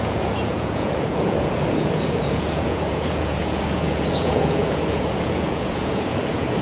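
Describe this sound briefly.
Riverside outdoor ambience.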